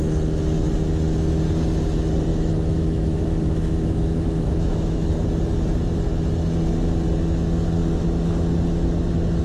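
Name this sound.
scooter engine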